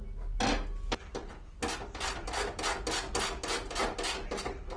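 A metal electric garage heater being hung on its wall bracket: a knock about half a second in, then a quick run of sharp knocks, about four a second, for some three seconds.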